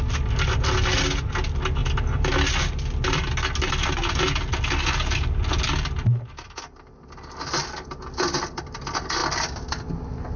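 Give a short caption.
Heavy steel tow chains and hooks clinking and rattling in runs as they are handled and stowed on a tow truck's deck.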